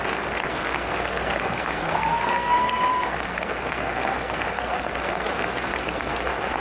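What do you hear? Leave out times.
Large concert audience clapping and cheering, with several long whoops rising above the dense clapping.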